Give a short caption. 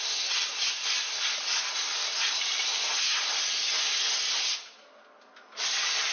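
Hand sanding of a car trunk's sheet-metal floor with an abrasive pad.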